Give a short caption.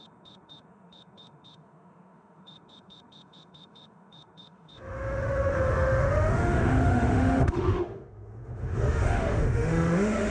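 Armattan Chameleon FPV quadcopter's motors and propellers whining, the pitch rising and falling with the throttle.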